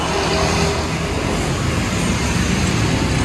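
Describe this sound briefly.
Motor vehicle engine and traffic noise, steady and growing slowly louder.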